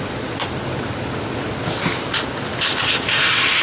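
Paper handling as a coloring-book page is turned: a few light taps and clicks, then a short rustling slide of paper near the end.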